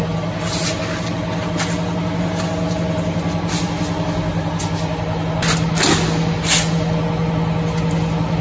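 Steady hum of running machinery, with a few light knocks and one sharp click about six seconds in.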